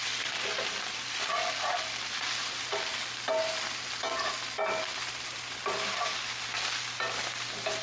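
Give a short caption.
Ground meat and onions frying with a steady sizzle in a cast-iron skillet.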